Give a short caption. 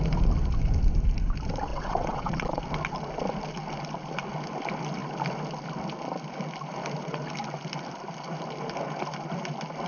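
Underwater water noise picked up by a camera held below the surface while snorkeling: a steady muffled wash with fine crackling.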